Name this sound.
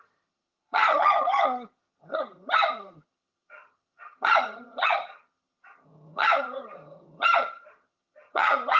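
dog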